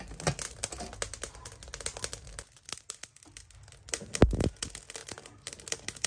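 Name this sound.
water pouring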